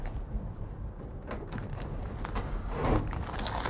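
Sealing tape being pulled off its roll and pressed around the joint of a metal duct pipe: faint crinkling and tearing with small clicks, a little louder about three seconds in.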